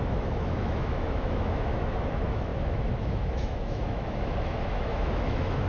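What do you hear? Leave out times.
Car driving along: a steady low rumble of engine and tyre noise.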